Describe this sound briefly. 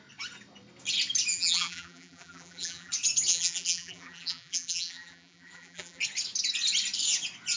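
Small pet parrots, conures and lovebirds, chirping and squawking in repeated short bursts of high calls with brief gaps between them.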